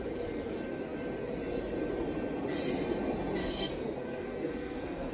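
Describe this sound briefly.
Passenger cars of a train rolling past.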